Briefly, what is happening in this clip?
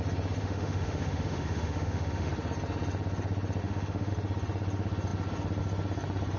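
Helicopter engine and rotor noise heard from on board.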